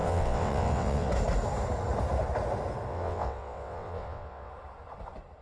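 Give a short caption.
A KiHa 40 diesel railcar approaches, passes close by and fades away.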